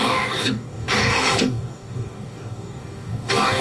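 The small motor of a motorized CNC dust-shoe mount running in three short bursts of about half a second each, driving the shoe mount up and down on the Z-axis.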